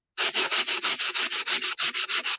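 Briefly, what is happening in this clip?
Sanding sponge rubbed fast back and forth by hand on a ceramic tile coaster, a rhythmic scraping that wears the printed lettering off the tile face.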